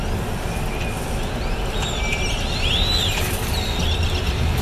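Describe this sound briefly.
A flock of grackles calling, with scattered short whistles that rise and fall and sharp clicks, over a steady low rumble.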